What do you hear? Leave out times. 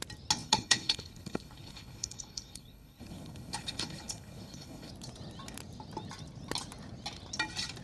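A metal spatula and ladle tapping and scraping against a stainless-steel cooking pot as food is stirred. Scattered clinks run throughout.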